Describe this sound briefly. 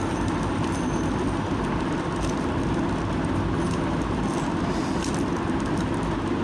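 A plastic 3x3 puzzle cube being turned by hand, its layers giving short, scattered clicks over a steady hiss and hum.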